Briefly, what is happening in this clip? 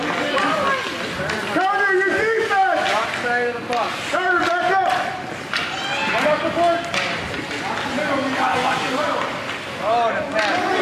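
Several voices calling and shouting over one another, with occasional sharp clacks of hockey sticks and puck on the ice.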